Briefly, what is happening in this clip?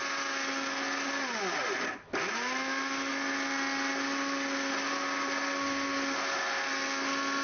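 CGL Jaipan 1000-watt mixer grinder running at full speed, grinding dried turmeric into powder in its small stainless-steel jar.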